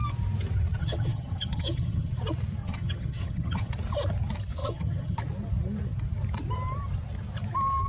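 Rustling and crackling of grass and dry leaves as a baby macaque rummages head-down between rocks, with a few short high chirps and calls over a steady low rumble.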